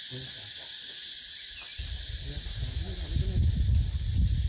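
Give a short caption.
Steady high-pitched hiss of insects, crickets or cicadas, in the bush.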